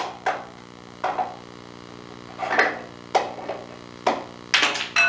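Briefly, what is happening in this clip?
A parakeet knocking and rattling the small wooden drawers of a wall-mounted chest.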